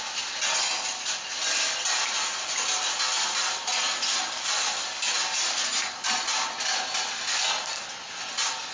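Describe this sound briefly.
Rolling-ball kinetic sculpture running: metal balls clicking and clinking along its steel wire rails and through its gear and chain mechanisms, a continuous dense clatter of small metallic ticks.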